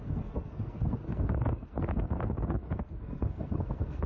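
Wind buffeting the microphone of a moving golf cart: a loud, gusty rumble that rises and falls unevenly.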